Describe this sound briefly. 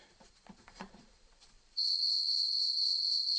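Light clicks and knocks of steel ice-auger flighting sections being turned and slid on a hex shaft.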